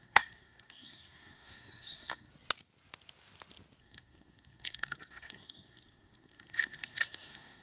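Sharp clicks and pops: a knife tapping an egg shell to crack it over a frying pan on a wood campfire, and the fire crackling.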